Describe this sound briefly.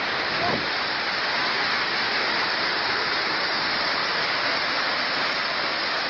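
Fast mountain river rapids rushing: loud, steady white-water noise.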